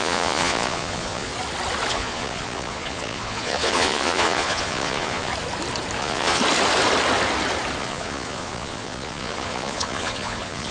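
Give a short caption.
Ocean waves washing ashore.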